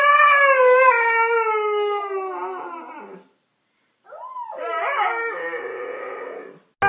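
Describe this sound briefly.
Husky howling: one long howl that slowly falls in pitch.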